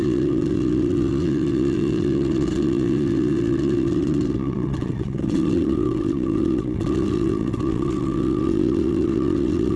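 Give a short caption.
Dirt bike engine running steadily under throttle while being ridden.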